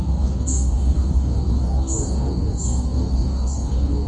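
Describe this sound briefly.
Woodland insects calling.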